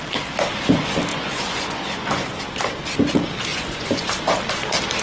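Silicone spatula stirring and folding a soft cornmeal-and-flour dough in a wooden bamboo bowl: irregular knocks and taps of the spatula against the bowl, several a second at times, over soft scraping.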